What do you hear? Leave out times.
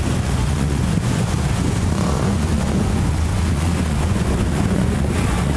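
Loud, continuous engine noise: a steady low hum that grows rougher.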